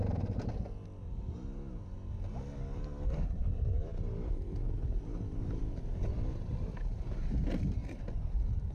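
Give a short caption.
Two-stroke enduro dirt bike engine revving up and down.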